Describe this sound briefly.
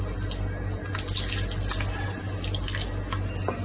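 Pot of vegetable soup stirred with a ladle.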